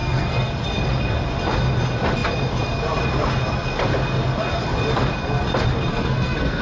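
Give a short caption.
Narrow-gauge steam train coach rolling along the track with a steady low rumble and scattered clicks.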